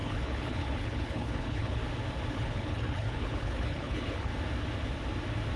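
Evaporative swamp coolers running: a steady noise of fan and rushing air with a low rumble underneath, unchanging throughout.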